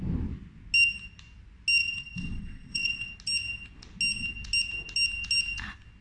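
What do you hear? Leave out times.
Mini handheld 1D barcode scanner giving short high-pitched beeps, each the sign of a successful barcode read, about a dozen in all.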